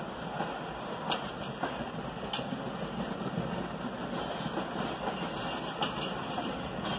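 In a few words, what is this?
subway train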